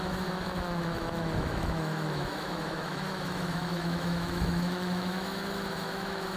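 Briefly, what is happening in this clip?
Radio-controlled plane's motor and propeller running, heard from the onboard camera, its pitch rising and falling several times as the throttle changes, with wind rushing past.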